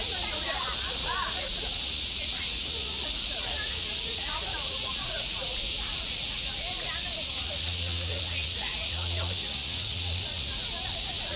Zhoushan Rd., Da’an Dist., Taipei City - Walking in the university
Walking in the university, Visitor, Cicadas cry